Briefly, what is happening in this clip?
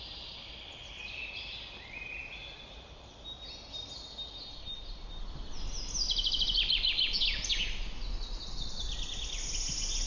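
Several songbirds singing in short, repeated chirping phrases over a low rumble.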